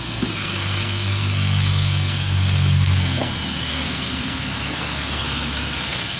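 Meat sizzling on a barbecue grill grate, a steady hiss, with a low hum underneath in the first half that fades out about halfway through.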